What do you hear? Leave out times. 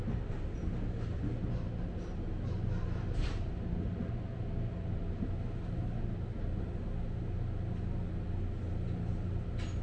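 A KRL Commuterline electric commuter train running, heard from inside the passenger car: a steady low rumble with motor hum.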